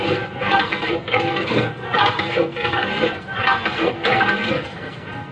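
Long metal ladle scraping and clanking against the inside of a large cooking pot (degh) as food is stirred, with a sharp clank about once a second and the metal ringing between strokes.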